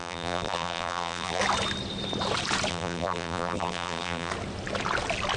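Small, scattered splashes on a pond surface as rainbow trout rise to take fish-food pellets, with a faint steady hum underneath.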